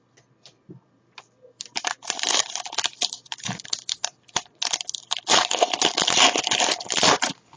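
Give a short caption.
Foil wrappers of Certified Cuts football card packs crinkling and tearing as they are handled and torn open, in about five spells of rustling with short pauses between them.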